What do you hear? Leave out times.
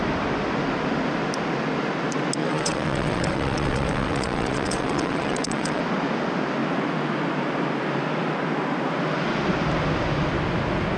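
Wind rushing over the microphone, a steady noise that swells and eases in its low end.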